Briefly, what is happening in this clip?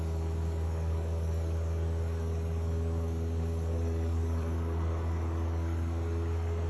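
Single-engine piston airplane's engine and propeller droning steadily, heard from inside the cockpit: a loud, deep, continuous hum with higher steady tones that shift now and then.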